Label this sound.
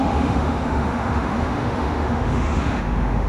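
vehicle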